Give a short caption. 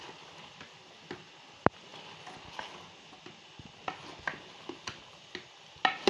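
A ladle stirring cauliflower, peas and chicken pieces in a metal pot: a run of scrapes and soft clicks, with sharper knocks of the ladle against the pot now and then.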